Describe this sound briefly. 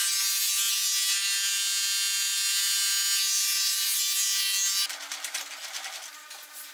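Thickness planer running and taking boards through, a steady loud motor whine over the rasping of the cutterhead on wood.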